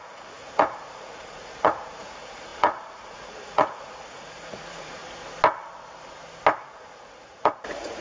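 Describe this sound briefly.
Chopping.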